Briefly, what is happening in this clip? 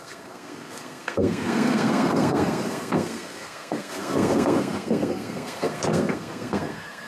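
Bouts of scuffling and scratching with a few sharp knocks from a cat dashing about on a carpet, its post-litter-box zoomies.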